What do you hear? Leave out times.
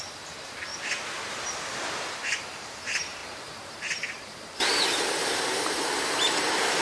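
Seaside ambience.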